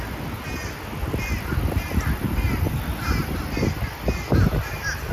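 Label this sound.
animal calls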